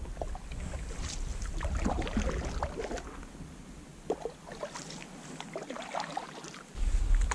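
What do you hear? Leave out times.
Canoe paddle strokes.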